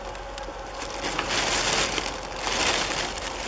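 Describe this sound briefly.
Thin plastic bag crinkling in four bursts as a hand rummages inside it, the first and last the loudest.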